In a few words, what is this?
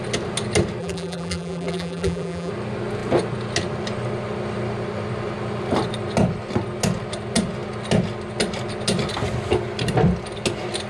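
laminating roller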